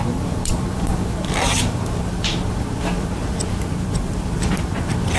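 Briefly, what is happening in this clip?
Hair-cutting scissors snipping hair in single, irregularly spaced cuts.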